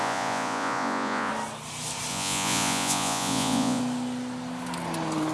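HSV VX Clubsport's 5.7-litre V8 driven hard past, its engine note rising and falling as the revs change, loudest a little past the middle.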